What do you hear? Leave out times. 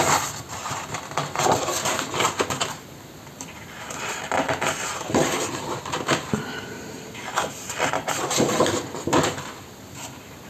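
Paper pages of a colouring book being turned and handled by hand.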